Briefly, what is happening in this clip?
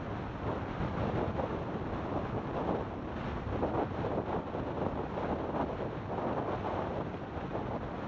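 Steady wind rush buffeting the microphone of a motorcycle at highway speed, a dense roar with no clear engine note standing out.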